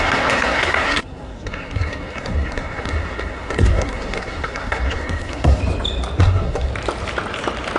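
Table tennis ball clicking off paddles and table: sharp separate ticks, loudest about four and six seconds in, then a run of lighter ticks. The first second holds clapping and crowd noise that cuts off suddenly.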